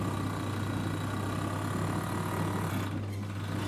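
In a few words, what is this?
serger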